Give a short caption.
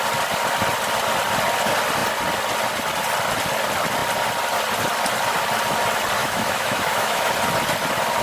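A steady mechanical drone, like a motor running, with a faint constant whine and no break.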